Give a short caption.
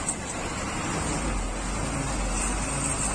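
Bus engine running and road noise heard from inside the bus as it climbs a hill road.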